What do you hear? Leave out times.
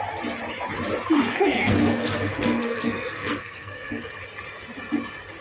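Tomato masala sizzling in an aluminium pressure cooker as it is stirred with a silicone spatula.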